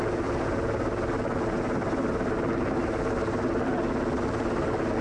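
Helicopter hovering close overhead during an antenna lift: loud, steady rotor and engine noise with a fast, even pulsing beat.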